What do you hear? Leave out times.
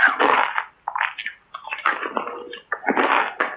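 Close-miked crunching and chewing of a mouthful of shaved ice coated in matcha powder, with a spoon digging through the ice in the bowl.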